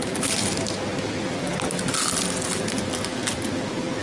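Someone chewing a mouthful of crispy batter-fried dory fish: scattered faint crunches and crackles of the batter.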